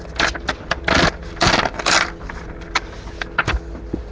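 A sheet of lined paper being handled and shifted on a wooden desk: a string of short rustles and scratches with a few sharp clicks, most of them in the first two seconds and a few more around three and a half seconds in.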